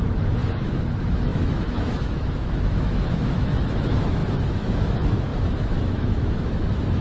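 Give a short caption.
Heavy wind noise on the rider's microphone over the Yamaha MT-07's parallel-twin engine running steadily at road speed.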